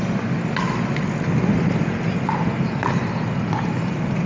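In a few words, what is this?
pickleball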